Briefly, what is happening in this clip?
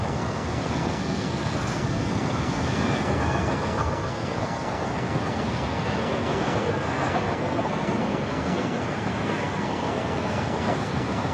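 Freight train running through the station without stopping.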